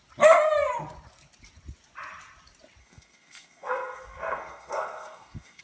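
Dogs barking and yipping in about five short bursts during rough play, the loudest about half a second in and three coming close together in the second half.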